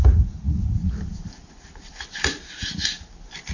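Kitchen knife sawing through hard air-dried meat on a wooden cutting board, with low thumps of the board and meat being handled in the first second or so and a few sharp knocks later on.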